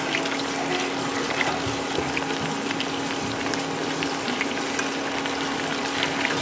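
Breadcrumb-coated chicken drumsticks deep-frying in hot oil in a small steel pot: a steady sizzle dotted with small crackling pops, over a steady low hum.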